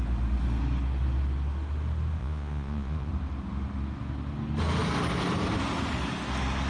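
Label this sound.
truck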